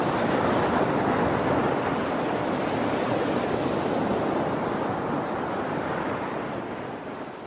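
Sea waves washing in a steady surf, fading out over the last few seconds.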